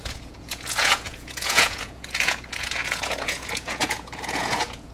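Foil wrapper of a block of cream cheese crinkling in a run of bursts as it is peeled open by hand. It falls quiet near the end.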